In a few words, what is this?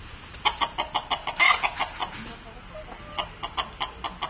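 chicken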